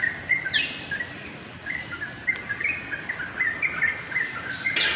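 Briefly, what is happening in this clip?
Birds chirping: a busy run of short chirps.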